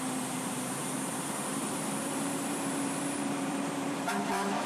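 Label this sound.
fire truck pump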